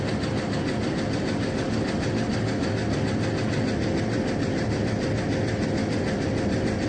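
Diesel locomotive engine idling close by: a steady low rumble with a constant hum over it.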